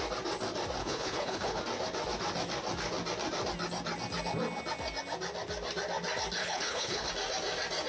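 A hand-held hacksaw blade sawing back and forth through the plastic casing and circuit board of a keypad mobile phone, a fast, rasping stroke after stroke. The sawing stops just before the end as the phone is cut through.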